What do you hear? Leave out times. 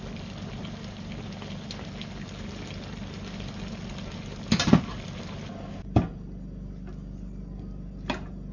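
Stuffed vegetables and chicken simmering in their juices in a double grill pan over a gas burner: a steady bubbling hiss, with a few sharp knocks.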